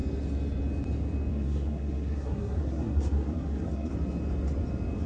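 Steady low rumble of airliner cabin noise, with a few faint short clicks.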